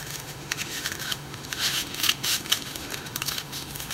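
Scissors snipping through the paper wrapper of a foil-wrapped bar of soap, with the wrapper crinkling as it is handled: a quiet run of short snips and rustles.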